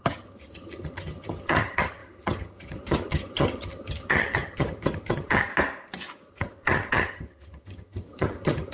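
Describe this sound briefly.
Kitchen knife chopping soft boiled beef tongue on a wooden cutting board: quick runs of sharp knocks of the blade on the board, with short pauses between runs.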